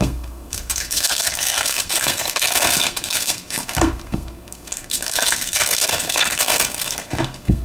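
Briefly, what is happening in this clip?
Foil wrappers of baseball card packs crinkling and tearing as the packs are handled and ripped open, in irregular rustling bursts with small clicks and a few short pauses.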